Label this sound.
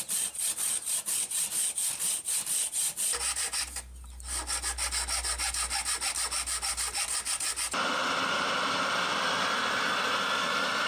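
hand saw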